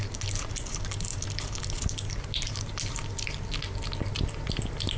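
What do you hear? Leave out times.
Kitten chewing and biting pieces of raw pork close to the microphone.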